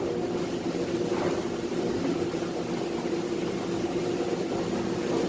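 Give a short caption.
Steady hum of running factory machinery.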